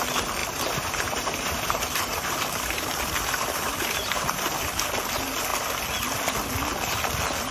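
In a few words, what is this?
pond water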